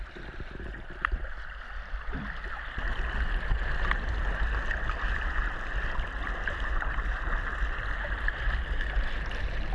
R. da Igreja, Furnas, Portugal - Parque Terra Nostra
Recording Terra Nostra Park water .Azores - Recording in the frame of the project "Terra Nullius" artistic residency @ Arquipélago with Paula Diogo.
hydrophone . recording with a Sound Device. by João Bento.
São Miguel, Açores, Portugal, 9 September 2020